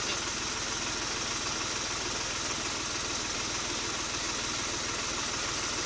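Tractor engine idling steadily with an even, fast low throb.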